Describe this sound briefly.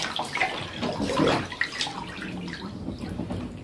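Water splashing and sloshing in a bathtub in scattered, irregular splashes that gradually fade. It opens with the last instant of a hiss of static.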